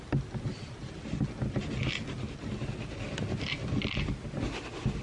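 Handling noise of a small kaleidoscope held against a camera lens and turned: irregular rubbing scrapes and small knocks. The sharpest knock is about half a second in, and louder scrapes come twice later on.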